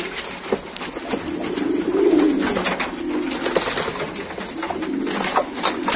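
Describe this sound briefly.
Domestic pigeons cooing over and over, with water splashing and wings fluttering as they bathe in a shallow tray.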